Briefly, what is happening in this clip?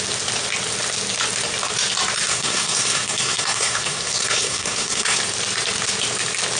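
Three eggs frying in a skillet: a steady sizzle with frequent small crackles and pops of spitting fat.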